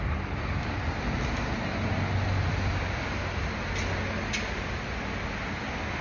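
Steady road-traffic rumble heard inside a tiled pedestrian underpass, with two short, sharp ticks about four seconds in.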